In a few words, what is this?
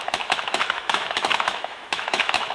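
pistol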